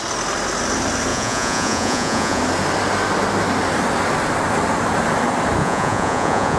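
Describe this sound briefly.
Road noise from inside a moving car.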